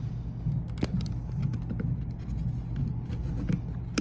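A few sharp clicks and light scratches of steel needle-nose pliers on wire terminals and the plastic motor housing as the brush connector wires are bent down, over a steady low hum.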